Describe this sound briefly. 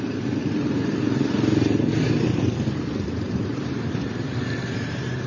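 Street traffic.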